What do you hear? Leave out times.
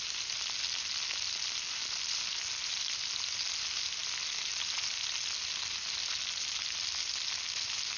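Conecuh smoked sausage links frying in a cast iron pan over a campfire: a steady hissing sizzle with fine crackling throughout.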